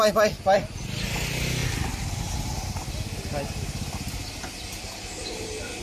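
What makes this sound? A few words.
motorcycle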